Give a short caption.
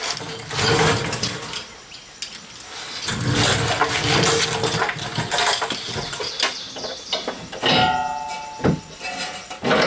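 Irregular metal clanks, knocks and scrapes as a steel receiver hitch is held up under a car and a nut is threaded onto its mounting bolt.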